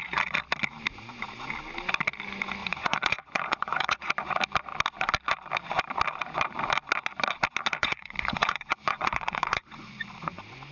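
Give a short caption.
Jet ski running at speed over choppy water.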